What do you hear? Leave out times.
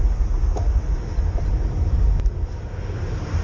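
A heavy tipper truck's engine and tyres make a loud, steady low rumble as it overtakes a cyclist close alongside and pulls ahead on the climb. Wind buffets the bike-mounted microphone at the same time.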